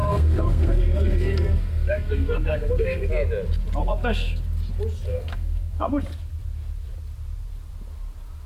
At a house on the opposite street side of the church. A group of uniformed man ringing the bell at the house and talk to the owner. Motorbikes pass by and the church bells start to ring.
Schlindermanderscheid, Haaptstrooss
Bei einem Haus gegenüber der Kirche. Eine Gruppe von uniformierten Männern betätigt die Klingel an der Tür und spricht mit dem Besitzer. Motorräder fahren vorbei und die Kirchenglocke beginnt zu läuten.
Schlindermanderscheid, Haaptstrooss
Dans la rue, près d’une maison de l’autre côté de l’église. Un groupe d’hommes en uniforme appuie sur la sonnette et discute avec le propriétaire. Des motards passent et les cloches de l’église commencent à sonner.
Bourscheid, Luxembourg